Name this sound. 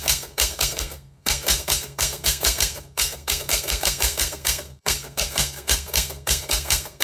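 typewriter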